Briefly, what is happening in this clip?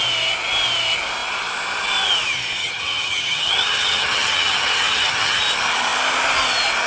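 Power drill spinning a wire-brush battery terminal cleaner to clean a golf cart battery terminal, its whine wavering up and down in pitch.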